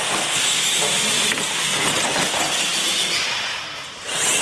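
Radio-controlled monster trucks running on a concrete floor: electric motors and tyres making a steady, noisy whir that dips briefly about four seconds in.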